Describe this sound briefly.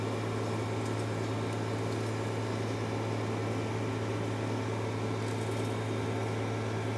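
Vacuum excavation truck running steadily, a constant low engine and blower drone with a few faint clicks over it.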